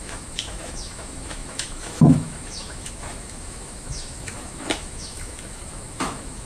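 Rural background of short, repeated falling bird chirps over a steady high drone, with one dull thump about one and a half seconds in.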